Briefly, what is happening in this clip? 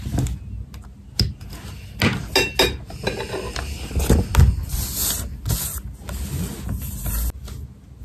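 Study-desk handling sounds: scattered light knocks, taps and paper rustles as books, pens and a highlighter are moved and used on a desk.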